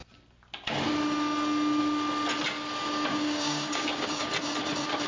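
Homemade hydraulic forging press running: the electric motor and hydraulic pump give a steady hum with a fainter higher whine, with scattered light clicks as the ram works a steel bar. The sound cuts in about half a second in, after a moment of near silence.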